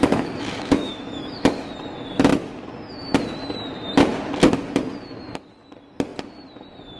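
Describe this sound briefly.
Aerial fireworks going off in quick succession: many sharp bangs overlapping, with repeated whistles that fall in pitch.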